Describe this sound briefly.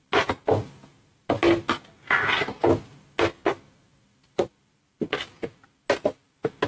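Plastic spatula knocking and scraping against the side of a stainless steel pot while stirring plantain moi moi batter: a string of about twenty short, irregular knocks and clicks.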